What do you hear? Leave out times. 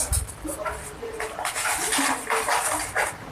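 Bubble wrap being handled and cut open with scissors.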